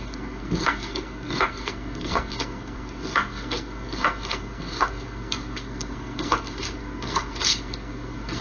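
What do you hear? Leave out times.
Kitchen knife, a coated ceramic prep knife, chopping celery on a thin plastic cutting mat.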